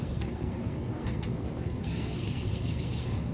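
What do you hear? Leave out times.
Three short bouts of high-pitched chirping.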